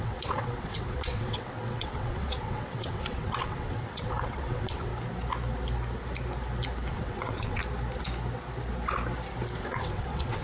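Baby raccoon, about three weeks old, suckling at a milk bottle's nipple: faint, irregular wet clicks and smacks, roughly one or two a second, with a small cluster near the end.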